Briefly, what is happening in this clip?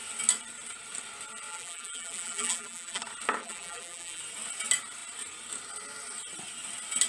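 A small brass-wire marble machine running: a steady whir from its little electric motor and marbles rolling on brass rails.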